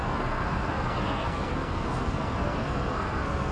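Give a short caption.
Steady city traffic noise with a heavy low rumble, swelling now and then as vehicles pass.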